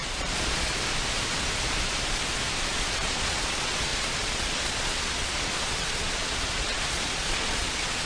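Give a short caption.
Steady, even hissing noise with a low rumble underneath and no distinct events.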